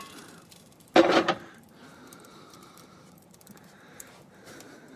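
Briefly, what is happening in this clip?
Lumps of coal clattering and clinking into the firebox of a small vertical steam boiler as the fire is stoked on top of burning wood. It comes in several bursts of clatter.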